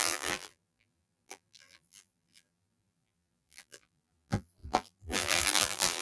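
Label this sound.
plastic bag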